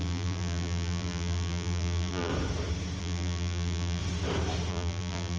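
2000 Dodge Ram pickup's engine running at low speed as the truck rolls slowly forward, with two brief swells of noise about two and four seconds in. The engine is switched off a little over five seconds in.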